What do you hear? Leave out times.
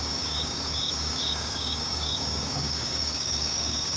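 Crickets chirping faintly.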